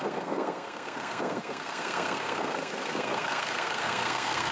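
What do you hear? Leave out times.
Land Rover 110 County's engine running under load as the vehicle crawls up a rock step.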